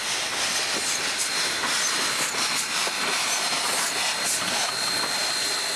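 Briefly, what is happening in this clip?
Ohio Power & Light No. 3, a 0-6-0 switcher steam locomotive, rolling slowly past with steam hissing, growing steadily louder as it nears.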